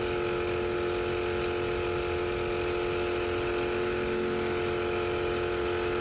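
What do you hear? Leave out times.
Race jet boat's engine running under way at steady revs, heard from the cockpit, its pitch holding constant throughout.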